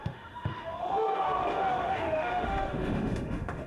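Men's voices shouting and calling across an outdoor football pitch, loudest in the middle, with a few sharp knocks near the start and near the end.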